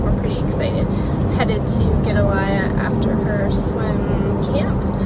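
Steady road and engine noise inside a moving vehicle's cabin, with a low drone throughout. A woman's voice talks intermittently over it.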